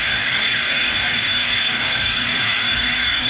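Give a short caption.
Steady in-flight noise of a Piper Cherokee in cruise: its single piston engine and propeller drone mixed with airflow rush, with a steady high whine over it.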